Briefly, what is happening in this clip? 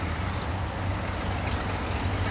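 Alco RSD16 diesel-electric locomotive working toward the listener at the head of a loaded coal train: a steady, low, pulsing engine rumble.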